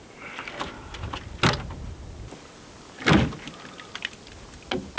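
A few sharp knocks and thumps, spaced out, with the loudest a little past three seconds in and two quick ones near the end.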